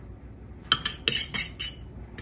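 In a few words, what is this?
glass dish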